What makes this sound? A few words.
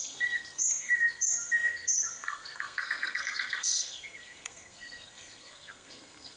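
nightingale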